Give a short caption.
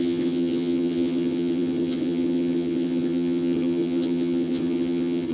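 Steady hum of an idling police cruiser's engine and running fan.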